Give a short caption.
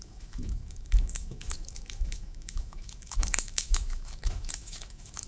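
Small clicks, taps and crinkly rustling as two Aiwa alkaline AA batteries are handled and knocked against each other in the fingers.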